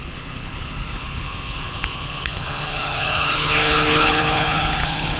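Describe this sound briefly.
A derestricted 50cc two-stroke motorcycle engine, a 2003 Aprilia RX50, revving high and climbing in pitch through gear changes while riding, with a buzzy, chainsaw-like note.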